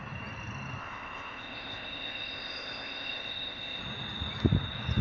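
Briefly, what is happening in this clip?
Double-stack intermodal freight train rolling past: a steady low rumble of the cars on the rails.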